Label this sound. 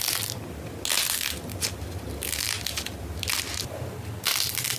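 clay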